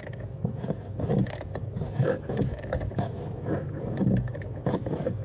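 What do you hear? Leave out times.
Small ratchet wrench clicking in short, irregular runs as it drives a mounting screw home on a heat door actuator.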